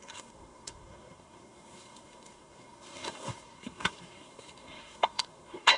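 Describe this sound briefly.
Sparse small crackles and clicks of a twig campfire being stoked and catching.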